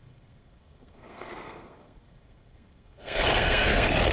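An animal breathing through its nose: a faint breath about a second in, then a loud, long snorting exhale starting about three seconds in.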